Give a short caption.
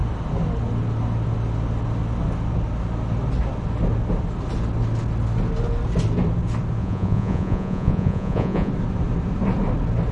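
Enshu Railway electric train running on elevated track, heard from inside the front of the car: a steady low running hum with irregular clicks and knocks from the wheels on the rails.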